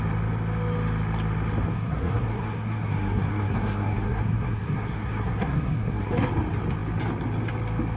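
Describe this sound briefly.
Caterpillar E120B excavator's diesel engine idling steadily.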